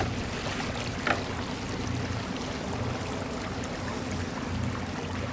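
A boat's motor running steadily at low speed with a low, even hum, over the swish of water.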